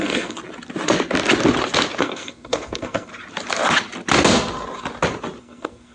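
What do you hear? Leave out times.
Toy blaster's cardboard and plastic packaging being handled and torn open: continuous crinkling, tearing and knocking, busiest for most of the stretch.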